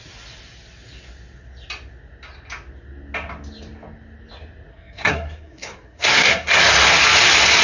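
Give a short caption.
Cordless impact wrench driving a bolt into a truck frame spring mount.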